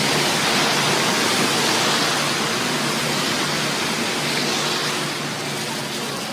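Water rushing down the stepped stone cascades of an artificial waterfall: a steady rushing that grows fainter about four and a half seconds in.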